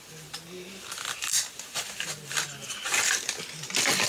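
Three short, sharp noises of packaging being worked off a new headband, the loudest near the end.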